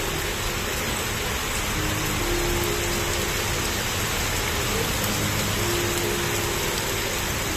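Steady rain falling on surfaces, an even unbroken hiss. A few faint long held notes sound underneath.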